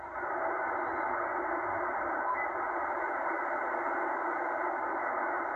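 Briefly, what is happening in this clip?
Tecsun H-501X shortwave receiver in upper-sideband mode giving out steady, narrow-band static while it is tuned across the aeronautical band, with no clear signal coming through.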